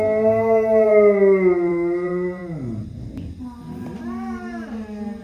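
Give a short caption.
A dog howling in reply to a flute.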